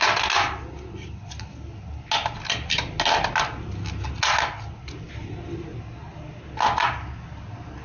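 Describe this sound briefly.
Hard plastic toy parts being handled: irregular clicks, taps and knocks of plastic against plastic.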